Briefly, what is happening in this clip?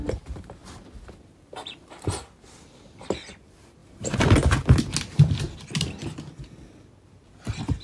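A Shiba Inu's paws and claws pattering and scrabbling on the floor as it plays, in four short flurries of quick clicks and rustles with quiet between.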